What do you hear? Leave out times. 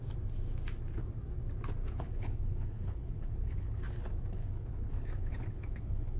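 Hands handling plastic and paper packaging.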